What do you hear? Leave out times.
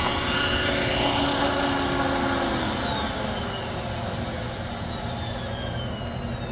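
Thunder Tiger Mini Titan electric RC helicopter running with a steady high-pitched whine of motor and rotor.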